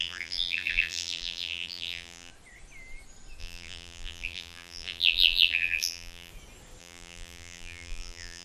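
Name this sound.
bird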